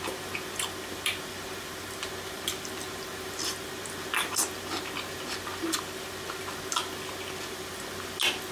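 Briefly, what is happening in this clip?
Close-miked chewing and wet mouth sounds of someone eating sauce-dipped lobster tail meat: irregular short smacks and clicks over a steady low hum.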